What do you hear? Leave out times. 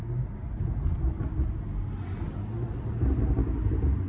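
Straight-piped BMW's exhaust running with a deep, low note as the car pulls through a turn.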